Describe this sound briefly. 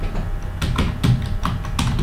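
Typing on a computer keyboard.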